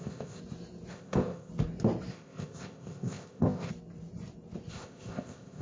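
Bread dough being kneaded by hand on a floured countertop: a handful of soft, irregular thumps and knocks as the dough is pushed and turned, the loudest about one and a half seconds in, over a faint steady hum.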